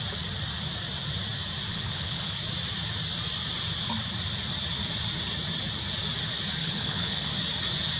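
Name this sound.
ambience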